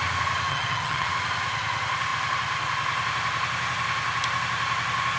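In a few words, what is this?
motorcycle engine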